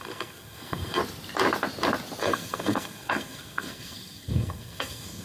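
Hands fitting plastic housing parts onto a Stihl backpack blower: a run of light clicks, taps and rubbing, then a dull knock and a sharp click near the end.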